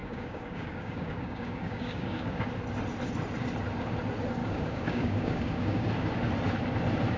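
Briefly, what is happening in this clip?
A diesel train running close by, its engine and wheels sounding together, growing steadily louder as it approaches.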